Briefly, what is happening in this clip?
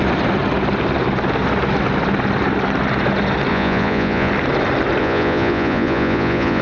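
Royal Navy Merlin helicopter hovering low: a loud, steady rush of rotor and turbine noise with a low, even hum that does not let up.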